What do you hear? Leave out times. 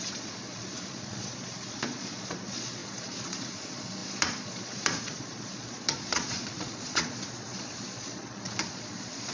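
A hand rubbing oil over a stainless steel tray: soft rubbing with scattered light clicks and knocks of the metal tray, over a steady faint hum.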